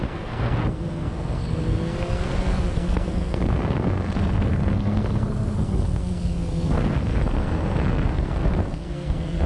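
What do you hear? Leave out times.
DJI Phantom quadcopter's motors and propellers buzzing loudly, heard from the GoPro mounted on the drone. It is a steady hum of several tones whose pitch shifts a little as the motors change speed, with rushes of wind noise on the microphone at times.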